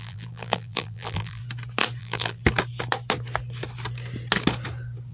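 Plastic DVD case being handled: the disc pressed onto its centre hub and the case snapped shut, a string of sharp plastic clicks and taps.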